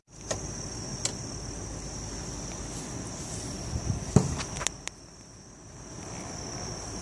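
Steady high-pitched chorus of night insects such as crickets, with a few sharp clicks and a louder knock about four seconds in.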